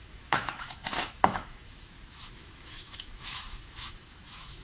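Table knife scraping a spread across the top of a block of whole-wheat sandwich bread: a few quick strokes between half a second and one and a half seconds in, then lighter, softer strokes.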